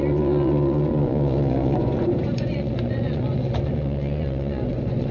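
Fishing boat's engine running with a steady low drone, heard from on deck. A steady held tone sounds over it for about two and a half seconds near the start.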